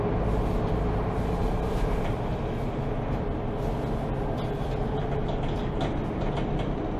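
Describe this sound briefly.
Passenger-cabin sound of a MAN Lion's City G articulated city bus under way: a steady low engine and drivetrain drone with a faint high whine that slowly rises and falls.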